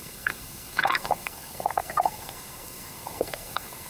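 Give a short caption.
Water sloshing and slapping against the camera at the sea surface.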